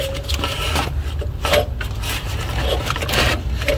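Sprinter van engine running at idle: a low steady hum with irregular faint scrapes and clicks from the belt drive. These are the noise of worn idler pulleys and belt tensioner, which should run silent and are due for replacement.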